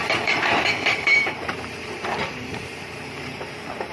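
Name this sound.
hydraulic breaker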